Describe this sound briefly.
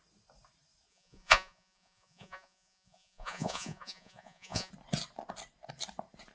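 Kitchen utensil strokes against a pan and bowl as lemon curd is made.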